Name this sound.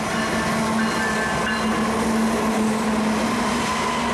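freight train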